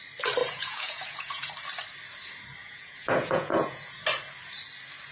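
Hot water poured into a pressure-cooker pot of meat in tomato sauce, splashing for about two seconds, followed by a few sharp clinks.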